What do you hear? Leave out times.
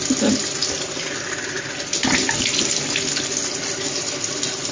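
Bathroom tap running steadily into a sink.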